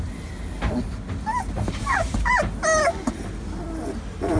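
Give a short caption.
Month-old doodle puppies whimpering.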